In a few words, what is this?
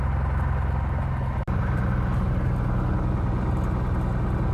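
airplane engine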